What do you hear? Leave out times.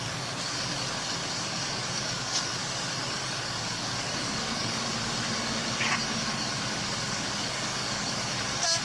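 Tractor diesel engines running steadily under load as a line of tractors pulls a bogged-down Massey Ferguson 8450 out of the mud.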